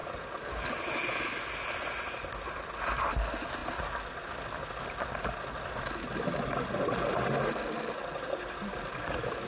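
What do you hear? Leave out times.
Scuba regulator breathing heard underwater.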